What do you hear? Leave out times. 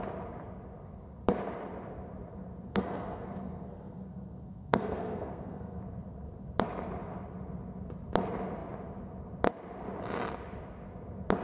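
Fireworks going off.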